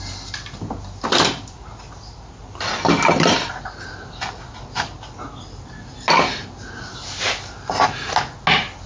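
Wooden clamps and wooden parts being lifted off a plywood board and set down: scattered knocks and clatters of wood on wood. The knocks come more often near the end.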